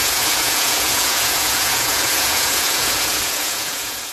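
Thin-sliced beef frying in a non-stick pan, with a steady sizzle that fades out near the end.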